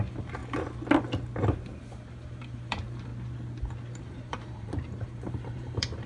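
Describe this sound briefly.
Transmission gears, shafts and crankcase parts of a Kawasaki KE100 engine clinking and knocking as they are handled and lifted out: scattered light metal clicks and knocks.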